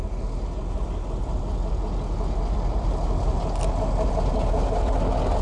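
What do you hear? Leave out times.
A motor vehicle's engine noise, low and steady, growing gradually louder as it approaches, with a few sharp clicks.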